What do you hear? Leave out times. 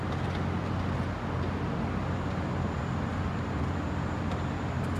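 Steady low hum of the room's background noise, with a few faint clicks of chess pieces being set down and the chess clock being pressed.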